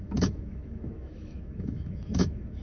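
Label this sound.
car interior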